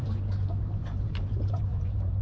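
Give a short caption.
A loud, steady, low mechanical hum, with scattered faint ticks from kittens eating off a plate.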